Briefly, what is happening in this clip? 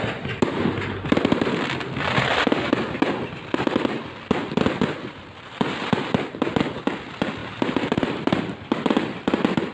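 Aerial fireworks display.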